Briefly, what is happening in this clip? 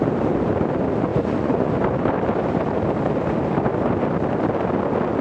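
Strong wind of 20-plus mph buffeting the microphone as a steady, loud rushing noise aboard a sailboat under way on choppy water.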